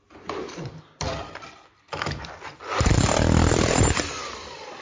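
Battery-powered saw hacking into brick and mortar: three short bursts, then a longer, louder run of about a second, after which the motor winds down with a falling pitch.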